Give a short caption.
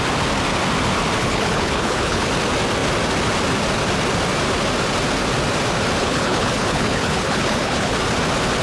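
Floodwater rushing down a dam's concrete spillway and pouring out as spray, a steady loud rush of water noise.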